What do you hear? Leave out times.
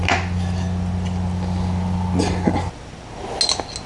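Sharp clicks and clinks of a screwdriver working at a plastic fuse block and its wire terminals.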